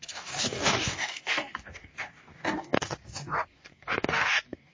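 Clear plastic containers being handled: an irregular run of scrapes, rubs and clicks, with the loudest scrape about four seconds in.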